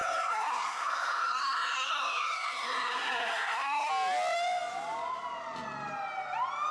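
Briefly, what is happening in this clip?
Several emergency-vehicle sirens from responding fire trucks and police wail together.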